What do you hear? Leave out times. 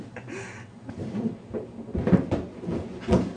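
Several thumps and knocks with scuffling as a person tumbles off an inflatable exercise ball onto the floor.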